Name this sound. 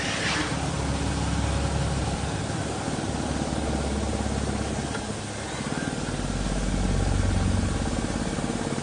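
motorcycle engine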